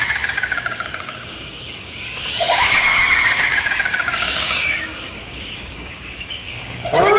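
A siren-like wailing tone that slides down and dies away over the first two seconds, then swells and falls again in the middle. About seven seconds in it winds up sharply and holds loud and steady.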